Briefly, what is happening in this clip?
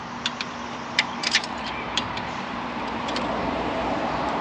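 Sharp metallic clicks and clinks of hand tools on engine hardware.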